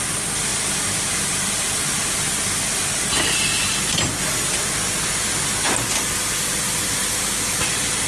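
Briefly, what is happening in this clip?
Automatic ring (coil) binding machine running.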